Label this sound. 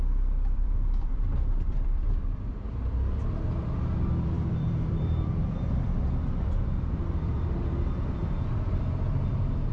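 garbage truck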